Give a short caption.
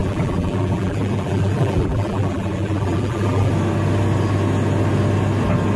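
Heavy diesel engine of an excavator running steadily with a deep, even hum, heard from inside the cab, with a few sharp knocks soon after it comes in.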